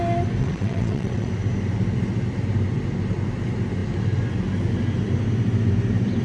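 Steady low outdoor rumble of background noise.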